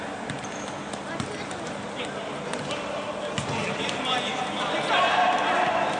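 Futsal ball being dribbled and kicked on an indoor hard court: several sharp thuds over a background of players' voices and shouts, which grow louder near the end as a shot is taken at goal.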